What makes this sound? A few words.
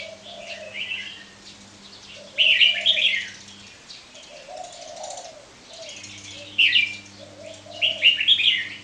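bulbul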